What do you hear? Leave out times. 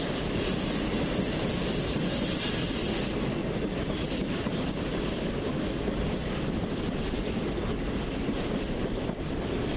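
Wagons of an intermodal freight train rolling steadily through the station, wheels clattering over rail joints with a steady rumble and now and then a faint, brief wheel squeal.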